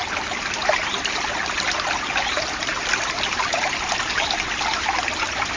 Chaumont-Gistoux, Belgique - The Train river
The Train river, a small stream inside the woods, and sometimes, a distant dog barking.
Chaumont-Gistoux, Belgium, 15 August